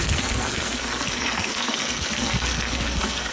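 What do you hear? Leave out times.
Water pouring steadily from the metal spouts of a stone village fountain and splashing into its basin.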